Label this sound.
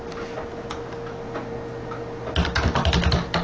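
keyboard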